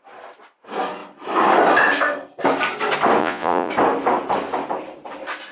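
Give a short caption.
Heavy timber keel beam being shifted on trestles.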